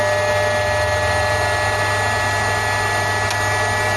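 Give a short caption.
Steady electrical hum and faint whine of a Cessna 414A's avionics, just powered up with the avionics master switch, as the Garmin 530 boots.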